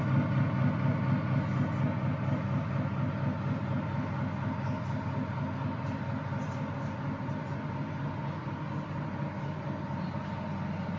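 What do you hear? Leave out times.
Simulated Scania V8 engine idling from the sound module of an RC Scania R730 model truck.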